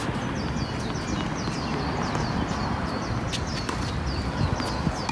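Mixed doubles play on a court: players' shoes squeak and shuffle in quick repeated chirps, with a few sharp hits about two-thirds of the way in and near the end.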